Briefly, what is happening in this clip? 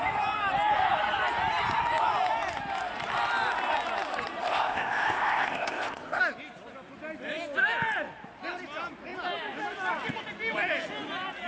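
Men shouting over one another on a football pitch, players and touchline spectators calling out during play. The shouting is loud in two long stretches, with scattered quieter calls in between.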